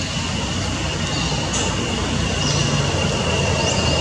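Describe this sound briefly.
Outdoor ambience among trees.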